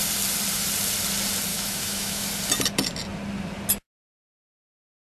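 Food sizzling as it fries in a pan on a stove: a steady hiss over a faint low hum, with a few clicks near the end. The sound cuts off abruptly about three and a half seconds in, leaving dead silence.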